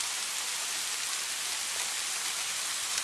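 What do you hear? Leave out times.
Steady rain falling.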